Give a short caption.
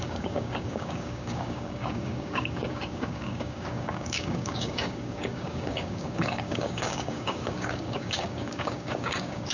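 A person chewing and smacking their lips while eating beef stew and rice by hand: a steady run of short wet mouth clicks.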